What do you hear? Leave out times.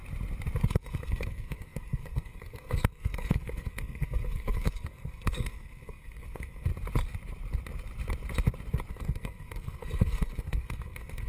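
Wind buffeting the microphone over the rumble of knobby mountain-bike tyres rolling fast on a gravel track, with the bike rattling and clicking over bumps now and then.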